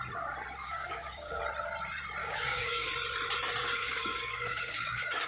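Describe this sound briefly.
Distant Hitachi hydraulic excavator working: its diesel engine running steadily.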